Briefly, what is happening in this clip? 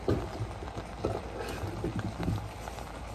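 Salt being sprinkled into a pan of soaked sweet rice, coconut cream and sugar.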